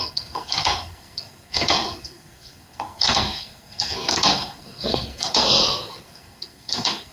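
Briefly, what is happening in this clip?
Irregular light clicks and taps of a knitting machine's metal needles and latches as the folded piece is worked onto the needle bed by hand.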